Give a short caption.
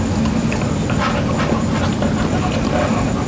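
A dog nosing and mouthing at a small toy on a tile floor: faint, scattered clicks and scuffs.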